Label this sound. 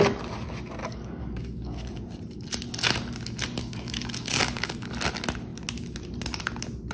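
booster pack wrapper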